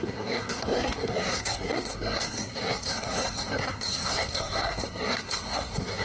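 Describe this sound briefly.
Crushed ice being chewed, a fast, irregular run of crisp crunches.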